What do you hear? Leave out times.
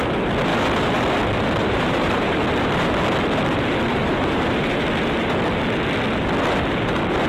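Model airplane's propeller and motor running in flight, heard through the onboard camera's microphone as a loud, steady rush mixed with wind buffeting.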